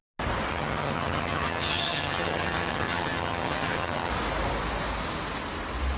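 Town street traffic noise, steady, with a car going by and faint voices of passers-by underneath; it drops out briefly just after the start, and a short hiss comes about two seconds in.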